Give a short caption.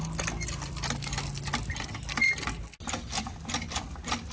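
Hand pump being worked by its lever: a quick, fairly regular run of clicks and clacks from the pump mechanism.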